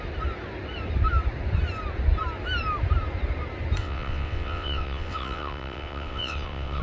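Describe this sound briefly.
Birds calling over and over.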